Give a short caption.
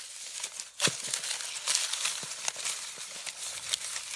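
Paper slips rustling and crinkling as a hand rummages through a box full of folded notes.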